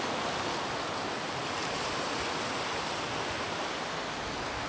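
Steady wash of small sea waves breaking against the shore.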